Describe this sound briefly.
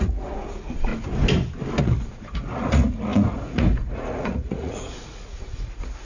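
Dresser drawers being pulled open and pushed shut one after another, each sliding with a rumble and closing with a sharp knock.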